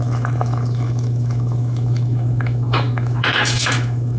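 Soaked sago pearls being tipped from a bowl into a pan of bananas in sugar syrup. A few soft taps, then a short cluster of sharp clinks about three and a half seconds in as utensils knock against the pan, over a steady low hum.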